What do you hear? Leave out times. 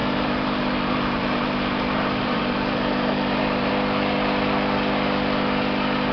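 Aquarium internal power filter running: a steady electric motor hum over an even hiss of water moving through the tank.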